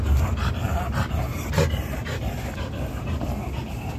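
American Pit Bull Terrier panting hard on the leash, about two quick breaths a second, easing off in the second half: the dog is tired and out of breath from the walk.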